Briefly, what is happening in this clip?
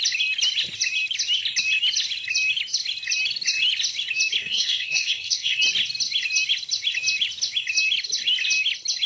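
Bird-lure recording of prenjak lumut and prenjak kepala merah (tailorbirds) calling.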